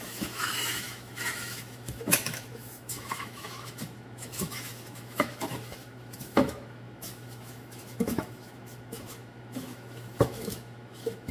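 Cardboard box and foam packing rustling and scraping as a metal flour-milling attachment is lifted out, with scattered sharp clinks and knocks of its metal parts, the loudest around two and a half, six and a half and ten and a half seconds in.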